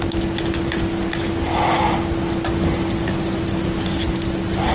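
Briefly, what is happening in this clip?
Frozen shrimp shumai being handled and set one by one onto an electric hot plate.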